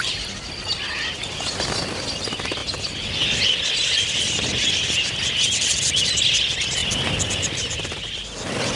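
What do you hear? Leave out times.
Budgerigars chattering, a continuous dense twittering of high chirps.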